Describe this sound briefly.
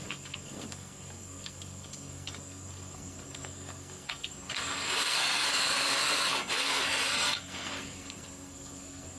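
Cordless drill pre-drilling screw holes through a steel strap hinge into a wooden cabinet door.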